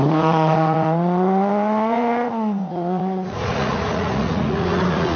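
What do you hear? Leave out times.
Skoda Favorit rally car engine revving hard, its pitch rising through each gear and dropping again on lifts and shifts, over and over.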